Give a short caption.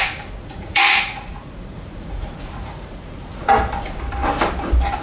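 Handling knocks on the metal case of a Topshak ZX7-250 mini inverter welder.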